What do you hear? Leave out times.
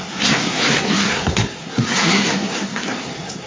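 Handling noise of nylon backpack straps and cord being pulled and threaded through a torn hip belt: irregular rustling and scraping in bursts, with a few sharp clicks.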